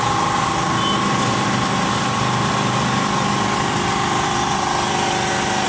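Kyocera photocopier running with a steady machine hum and a constant whine, unchanging throughout.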